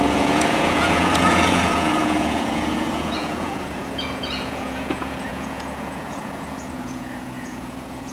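Minivan engine pulling away, loudest about a second in, then slowly fading as it drives off, with a steady engine note running underneath. A few short high chirps come about four seconds in.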